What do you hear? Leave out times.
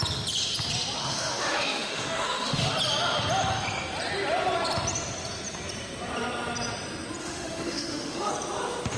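Basketball game in a reverberant gym: the ball dribbling on the hardwood court, sneakers squeaking in short high chirps, and players calling out indistinctly.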